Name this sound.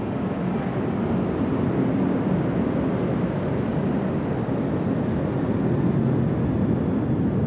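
aircraft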